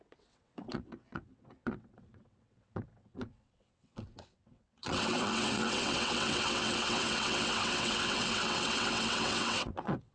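A few clicks and knocks of handling, then a cordless drill runs steadily for about five seconds, backing out a fastener on the interior trim, and stops suddenly.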